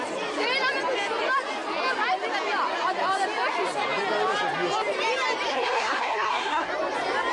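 A crowd of schoolchildren chattering and calling out all at once, many high voices overlapping into a steady babble.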